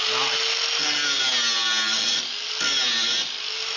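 Einhell 600-watt budget angle grinder running free in the hand with no load, a steady high whine. The motor note dips and picks back up a couple of times.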